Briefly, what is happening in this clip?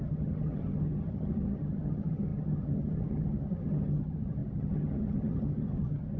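A passenger train running, heard from inside the carriage as a steady, unbroken low rumble.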